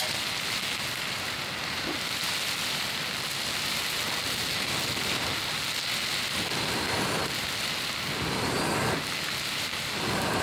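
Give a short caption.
Food sizzling steadily as it fries in a pan.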